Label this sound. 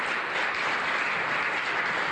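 applause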